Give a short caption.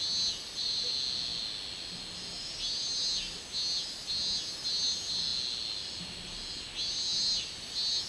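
Minmin-zemi cicada (Hyalessa maculaticollis) singing: repeated phrases of fast, high pulses, rising and falling in loudness, over a steady high buzzing hiss.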